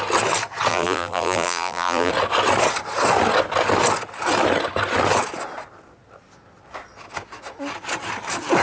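Hand plane shaving along a board edge in repeated long strokes, with a pause of about a second and a half past the middle. The blade cuts hit and miss, catching on some parts of the stroke and skating over others.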